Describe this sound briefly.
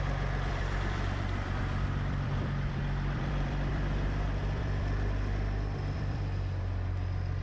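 CAT-powered Kenworth T800H tandem dump truck with loud pipes pulling away and driving past, its diesel engine working hard.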